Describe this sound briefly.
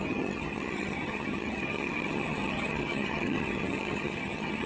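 Street traffic noise, with cars going past.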